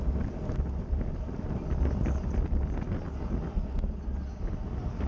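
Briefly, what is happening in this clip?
Wind buffeting the microphone of a camera riding on a racing bicycle at speed: a steady, heavy low rumble with a hiss of air over it and a few faint ticks.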